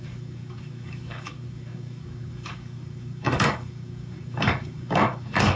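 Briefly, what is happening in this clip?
Hard plastic knocks and clunks of a Ridgid 12-gallon wet/dry vac's lid, filter housing and drum being handled.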